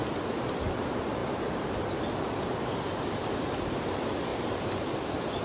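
Steady outdoor background rush with no single clear source, and a few faint, brief high chirps.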